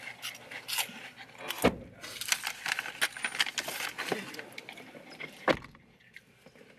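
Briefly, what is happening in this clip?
Light clinking and rustling handling noises inside a car.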